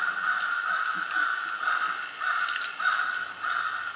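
Crows cawing faintly, a long run of harsh caws coming a little under two a second, with a few thin high chirps from small birds.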